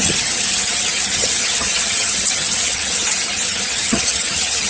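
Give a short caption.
Eggplant slices frying in hot oil in a pan: a steady sizzle with scattered sharp clicks and pops.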